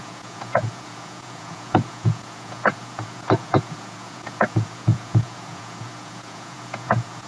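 Computer mouse clicking: a dozen or so short, sharp clicks at irregular intervals, some in quick pairs, over a faint steady electrical hum.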